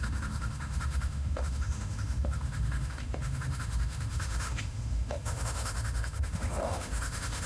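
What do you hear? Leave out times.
Pencil scratching on sketchbook paper in quick, short shading strokes.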